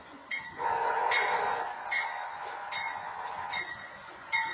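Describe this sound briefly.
BNSF diesel locomotive's air horn sounding a long multi-tone blast of the long-long-short-long grade-crossing signal as the train approaches.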